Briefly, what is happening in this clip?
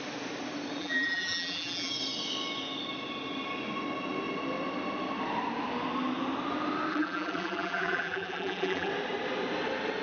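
Siemens Inspiro metro train pulling away.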